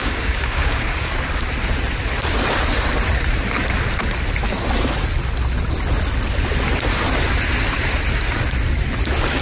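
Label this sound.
sea waves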